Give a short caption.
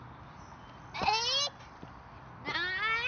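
A young child's high-pitched voice.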